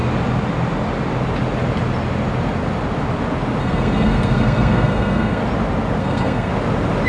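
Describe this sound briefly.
A group of diesel-electric locomotives pulling out together.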